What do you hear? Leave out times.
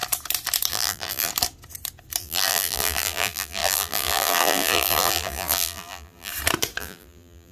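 Foil wrapper of a Pokémon trading-card booster pack crinkling in the hands.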